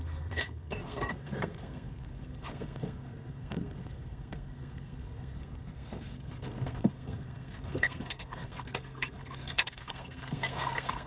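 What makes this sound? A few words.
hand tools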